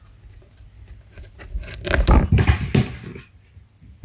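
A cat brushing its fur against the phone held close to the microphone: a burst of close rustling and scraping from about two seconds in, loudest near the middle, dying away before the end.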